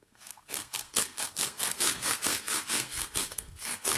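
A knife sawing back and forth through a foam pool noodle, a quick rhythmic rasping of about five strokes a second that starts about half a second in.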